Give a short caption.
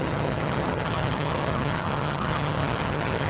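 Fukui Railway articulated tram running on street track.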